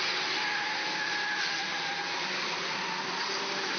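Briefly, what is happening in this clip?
A pack of stock cars racing round an oval track: many engines running at once in a steady, loud mix, their tones shifting as the cars accelerate and pass.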